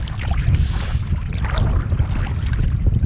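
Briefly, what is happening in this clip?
Wind buffeting the microphone in a steady low rumble, with the splash of a kayak paddle's blades dipping into the water on alternate strokes.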